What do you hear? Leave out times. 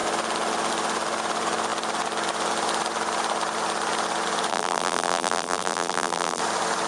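Steady hum of the motors and propellers of the aircraft carrying the overhead camera: several even tones over a rushing noise, unchanging in pitch and level.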